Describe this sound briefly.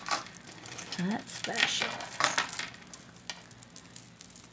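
Strands of a beaded necklace, mostly glass beads, clicking and rattling against each other and the wooden table as they are handled and untangled.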